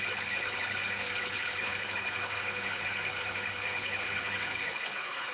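Metal lathe running with a steady hum and whine, its three-jaw chuck spinning. About five seconds in the motor is switched off and the lathe spins down, the sound fading away.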